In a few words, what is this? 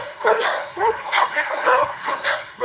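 dog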